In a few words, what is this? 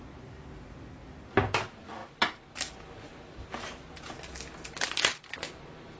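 plastic bag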